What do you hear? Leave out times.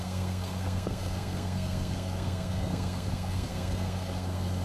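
Tracked tractor's diesel engine running steadily while pulling a seeder, a deep even drone that holds the same pitch throughout.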